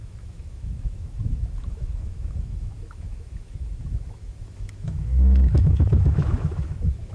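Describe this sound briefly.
Low, steady rumble aboard a small fishing boat, mixed with wind on the microphone and a few faint clicks.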